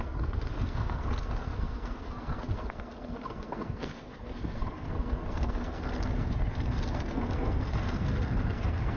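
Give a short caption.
Mountain bike rolling fast downhill on a gravel road: tyre rumble on the loose surface and wind rushing over the microphone, with a steady hum underneath and occasional knocks from the bike over bumps.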